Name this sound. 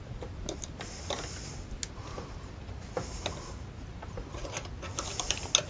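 hand tools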